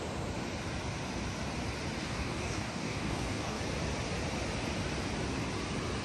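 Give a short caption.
Water rushing over a waterfall: a steady, even noise.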